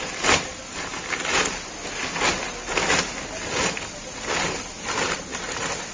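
Woven plastic sack full of paddy being opened by hand: the stiff plastic at its mouth rustles and crinkles in a string of short, irregular bursts as it is worked loose and rolled down.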